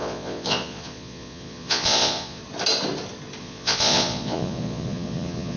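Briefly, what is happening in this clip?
Piezo ignition knob on a National GT-220MAF two-burner gas stove, turned again and again.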